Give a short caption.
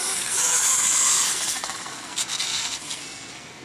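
Brushless electric motor of a SkyRC Super Rider SR4 RC motorcycle whining as it drives, the pitch gliding up and down several times as it speeds up and slows.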